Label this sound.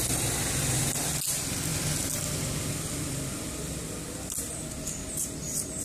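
motor vehicle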